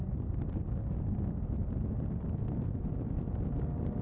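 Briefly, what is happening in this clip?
Muffler-deleted Dodge Challenger Scat Pack's 6.4-litre HEMI V8 exhaust heard from inside the car while driving.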